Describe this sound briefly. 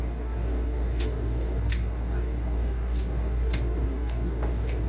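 Eating sounds: about nine short sharp clicks and smacks, scattered irregularly, from chewing and from fingers working rice on a plate, over a steady low hum.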